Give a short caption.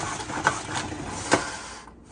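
Pump-action plastic salad spinner whirring with rapid clicking as its knob is pumped and the basket spins water off washed greens.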